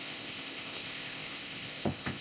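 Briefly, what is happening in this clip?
Propane camp stove burner running at full flame, a steady hiss.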